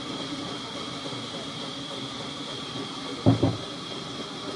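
Large vertical band saw running with a steady high whine and hiss as a log is fed through the blade. About three and a half seconds in, a short loud double knock stands out.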